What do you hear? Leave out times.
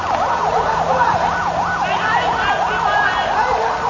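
An emergency vehicle siren wailing in a fast yelp.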